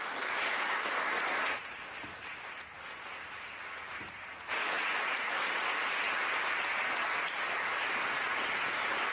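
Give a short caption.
An audience of schoolchildren clapping.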